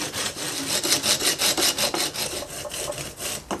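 Small pruning saw cutting through a living Chinese elm trunk, rasping back and forth in quick, even strokes to take the top off the tree. The strokes stop about three and a half seconds in with a short click.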